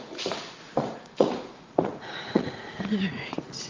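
Footsteps walking across a hard laminate floor and out onto pavement, about two steps a second. A thin high squeak lasts for a second or so about halfway through.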